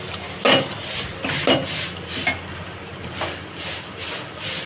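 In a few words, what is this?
stirring spoon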